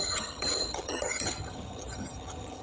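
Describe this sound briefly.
A metal spoon scraping and clinking against a ceramic plate while scooping up fried rice, in two short spells of quick clicks and scrapes.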